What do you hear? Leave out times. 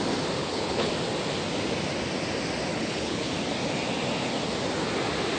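Steady rushing of a waterfall.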